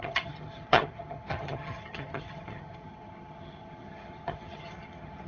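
A steady machine hum of several even tones under a handful of sharp clicks and knocks: brewing equipment being handled. The loudest knocks come at the start and about half a second in, with fainter ones after.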